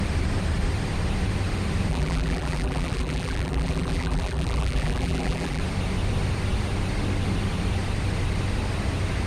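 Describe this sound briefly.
Steady, quiet background noise: an even hiss with a low hum underneath, unchanging and with no distinct events.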